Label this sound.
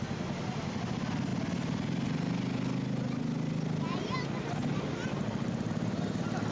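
motorcycle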